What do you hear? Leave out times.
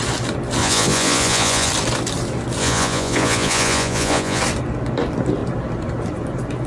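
Rustling and crinkling of red shredded paper filler, tissue paper and the filler's plastic bag as hands pack soap bars into a box, in several separate bursts with a few light taps between.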